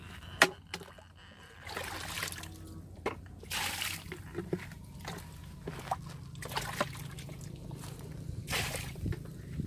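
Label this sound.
water splashing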